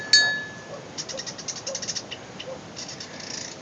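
A single short metallic ring about a third of a second in, fading quickly, followed by faint scattered rustling ticks as a dog moves through dry grass and reeds.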